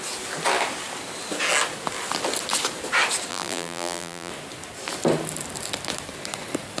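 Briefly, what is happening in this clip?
Footsteps on a hard floor and rustling handling noise on a handheld phone's microphone, with scattered sharp clicks and knocks.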